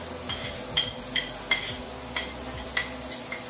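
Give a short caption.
Metal fork clinking and scraping against a plate as sautéed vegetables are pushed off it into a skillet: about ten sharp, ringing clinks at uneven intervals over a steady hum.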